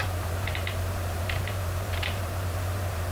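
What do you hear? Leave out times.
Computer keyboard keys clicking now and then, single presses and a few quick pairs, over a steady low hum.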